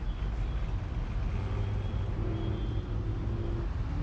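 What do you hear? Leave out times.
Lowered Chevrolet pickup trucks rolling slowly past one after another, engines and exhausts running at low speed, with a steady low rumble and wind buffeting the microphone.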